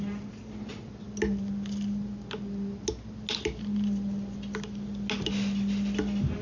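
Alka-Seltzer tablet pieces being handled and dropped into a plastic bottle of oil and water: a few scattered sharp clicks, the loudest a quick cluster about halfway through, over a steady low hum.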